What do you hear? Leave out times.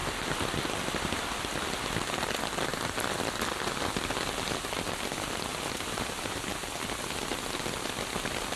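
Steady monsoon rain falling on broad leaves and foliage: a dense, even hiss full of small drop taps.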